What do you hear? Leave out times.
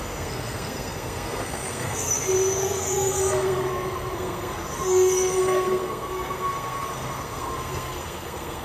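Steady low drone of a diesel truck heard from inside its cab in slow stop-and-go traffic.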